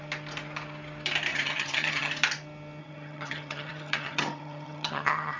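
Plastic marble run at work: the electric marble launcher hums steadily while a marble clicks and clatters along the plastic tracks, with a longer rattle about one and a half to nearly two and a half seconds in.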